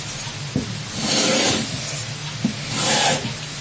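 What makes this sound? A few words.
knife strop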